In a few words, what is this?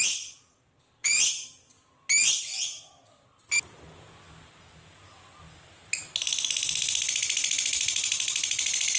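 lovebird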